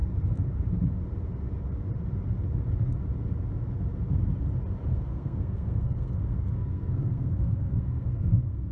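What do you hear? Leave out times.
Car driving at road speed: a steady low rumble of tyre and engine noise heard from inside the car.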